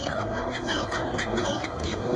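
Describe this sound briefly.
Small cage birds chirping in an aviary.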